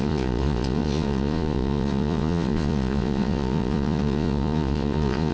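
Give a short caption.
Cabin noise of an Airbus A321neo taxiing: the engines' steady low hum at taxi power, heard inside the cabin, with a faint higher tone and a few faint clicks.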